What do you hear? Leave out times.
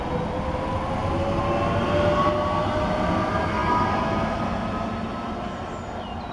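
Southeastern Class 375 Electrostar electric multiple unit pulling away. Its traction equipment whines in several tones at once.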